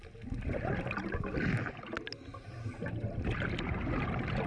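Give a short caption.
A scuba diver breathing through a regulator underwater.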